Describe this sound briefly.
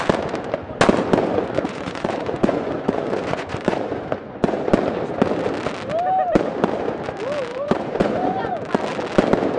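Fireworks going off in a dense run of sharp bangs and crackles.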